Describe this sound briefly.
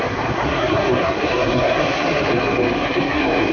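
Articulated electric tram running past close by on its rails: a steady rumble with a thin high whine over it.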